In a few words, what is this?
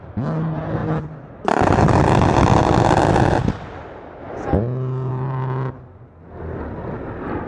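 aircraft cannon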